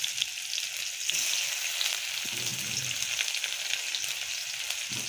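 Chopped onion frying in a little hot oil in a steel karahi: a steady sizzling hiss with many small scattered crackles.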